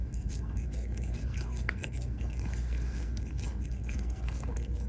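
A cat chewing and gnawing on a herb-coated chew stick: many small, irregular crunching clicks.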